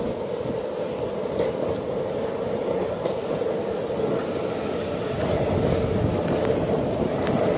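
Skateboard wheels rolling over asphalt: a steady, dense rumble with occasional clicks, growing a little louder in the second half.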